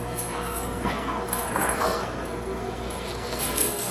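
Pug sniffing and snuffling as she searches for a scent, a string of short, irregular breaths and faint taps over a steady low room hum.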